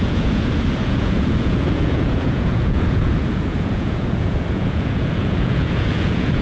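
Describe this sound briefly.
Steady wind rumble on the microphone over the wash of choppy open water, an even noise with no engine tone standing out.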